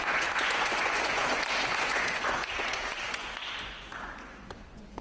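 Audience applauding, dying away about two and a half to three and a half seconds in to a few scattered claps.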